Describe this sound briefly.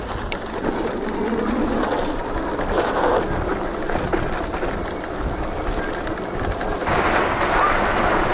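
Riding noise of a Super73 electric bike rolling down a dirt trail: wind buffeting the microphone and knobby tyres on dirt and gravel.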